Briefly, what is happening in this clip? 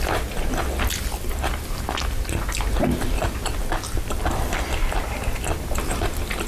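Close-up eating sounds of two people eating rice and curry by hand: chewing and biting with irregular crunches and many short, sharp mouth clicks.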